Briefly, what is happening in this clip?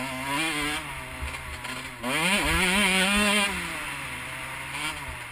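Husqvarna CR125 two-stroke dirt bike engine, bored out to 144 cc, ridden hard: the revs climb steeply and drop back again and again as the bike is worked through the gears and the throttle is rolled on and off.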